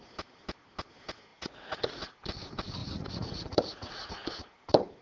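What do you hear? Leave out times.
Stylus faintly tapping and scratching across a writing surface as words are handwritten: scattered quick clicks with soft scratching strokes between them.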